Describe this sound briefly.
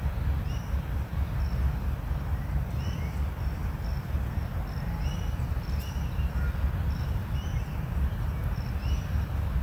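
Outdoor ambience.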